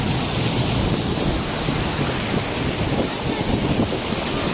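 Small waves washing in over a sandy beach, with wind buffeting the microphone in a steady low rumble and indistinct voices of a crowd of beachgoers.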